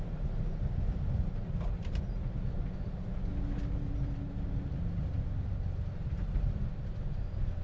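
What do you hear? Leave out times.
Airbus A220 on its landing rollout, heard in the cockpit: a steady low rumble of the wheels on the runway and the engines.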